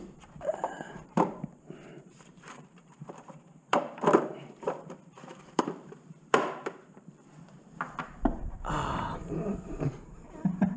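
Scattered metallic clinks and knocks of hand tools and sockets being picked up and handled, a handful of sharp clacks spread out, with some rummaging noise near the end.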